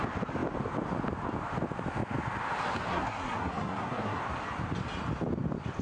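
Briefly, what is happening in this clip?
A freight train of hopper wagons rolling slowly along the yard tracks, a steady rumble of wheels on rail with wind buffeting the microphone.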